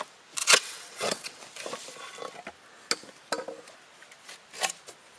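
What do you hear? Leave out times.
Pieces of hand-split wood knocking and clattering together: a dozen or so sharp, irregular knocks and clacks, some with a brief ring, the sound of thin shingles being handled and set down.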